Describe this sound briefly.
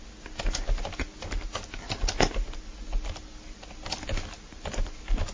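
Typing on a computer keyboard: a run of irregularly spaced keystroke clicks, some in quick clusters.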